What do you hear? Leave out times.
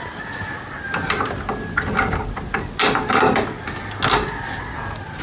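A rooster crowing faintly in long drawn-out calls, with sharp knocks and rustling close by.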